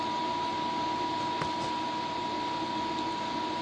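Steady background hiss with a faint constant whine, and a single faint click about one and a half seconds in.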